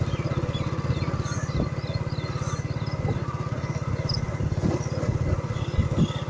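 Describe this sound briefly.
A small engine running steadily with an even low drone.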